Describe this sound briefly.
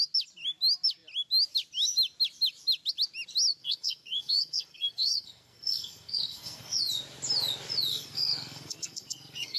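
Caged selendang biru songbird singing loudly.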